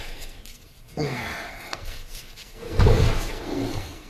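Heavy cast-iron lathe gearbox housing being turned over and shifted on a wooden workbench: knocks and scrapes, with a louder low rumble of handling from about three seconds in.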